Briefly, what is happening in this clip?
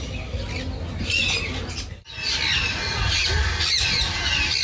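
A flock of parrots, sun conures among them, giving short, shrill squawks over and over.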